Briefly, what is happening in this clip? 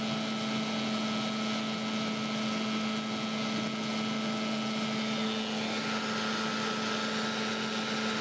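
A 15 hp Johnson two-stroke outboard, dry-stacked, ported and fitted with Boyesen reeds, running under way on a jon boat with a steady buzzing drone and a rush of water and wind.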